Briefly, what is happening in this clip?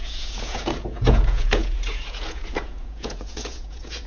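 Hands handling a vinyl LP and a large printed card insert on a wooden table: paper and card rustling and sliding.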